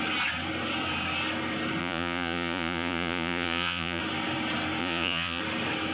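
Heavy diesel engine of an excavator running steadily at working speed while it pushes a granite block on a truck bed.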